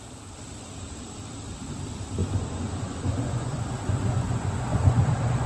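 Steady chirring of insects, with a low rumble that builds up from about halfway through and becomes the loudest sound.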